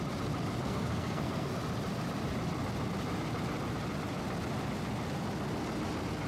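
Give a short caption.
Vintage Allis-Chalmers self-propelled combine harvesting wheat: its engine and threshing machinery running steadily under load, with a steady low hum.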